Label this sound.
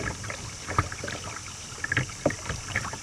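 kayak splashing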